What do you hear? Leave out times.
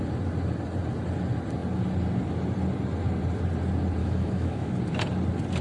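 Steady low rumble of a car driving on a snow-covered road, heard from inside the cabin: engine and tyre noise with a few faint clicks.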